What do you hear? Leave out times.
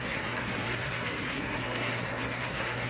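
Diesel engine of a Massey Ferguson 6028 28 hp mini tractor running steadily while pulling a multi-crop harvester through the field.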